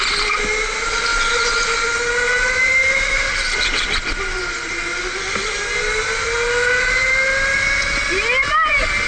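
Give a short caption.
Indoor electric go-kart motor whining. Its pitch rises steadily as the kart accelerates along each straight and drops sharply when it slows for the corners, repeating several times.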